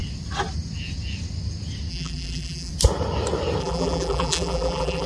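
Backpacking canister stove on an Olicamp gas canister being lit: a faint gas hiss, then a sharp pop about three seconds in as the burner catches, after which it burns with a steady rushing sound. A second sharp click comes about a second and a half later.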